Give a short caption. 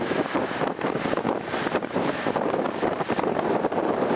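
Heavy wind buffeting the microphone on a boat running at speed, with the motor and the rush of choppy water under the hull mixed into one loud, steady roar.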